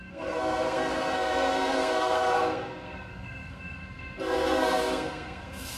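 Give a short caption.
BNSF diesel locomotive's air horn sounding five chord blasts, the fourth one short, the whistle signal for a grade crossing, over the steady hum of the passing train.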